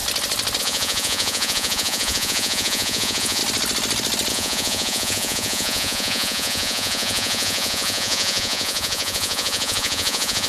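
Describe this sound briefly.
Small motor in a miniature model engine running with a fast, steady mechanical rattle as it belt-drives a toy water pump.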